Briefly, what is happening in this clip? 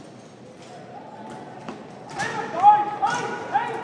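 A drill team's routine on a hard floor: many sharp stomps and slaps, with shouted voices calling along.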